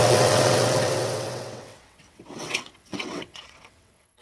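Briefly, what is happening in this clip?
Scrap wood knocking as it is handled.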